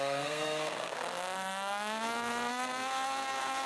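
Toyan 2.4 cc mini Wankel rotary model engine running at full throttle, a high, buzzing engine note whose pitch climbs over the first few seconds and then holds, reaching about 10,000 rpm.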